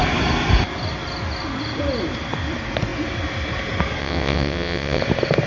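Crickets chirping faintly in a steady high pulse, about three chirps a second. Near the end, a quick run of rustling clicks rises over them.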